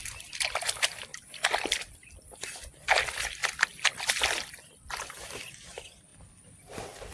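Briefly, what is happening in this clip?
Rice plants rustling and brushing in irregular bursts, with several quieter stretches between them, over a faint steady high hiss.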